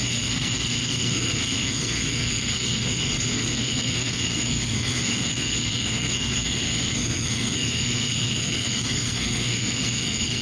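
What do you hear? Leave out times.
Steady night-time outdoor background.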